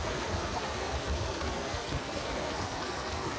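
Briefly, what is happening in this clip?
Shallow rocky stream running over stones, a steady rush of flowing water.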